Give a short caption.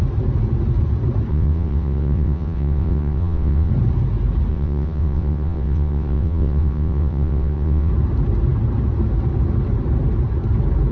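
Steady low rumble of a car driving on a rain-soaked freeway, heard from inside the cabin: engine and tyres on wet pavement.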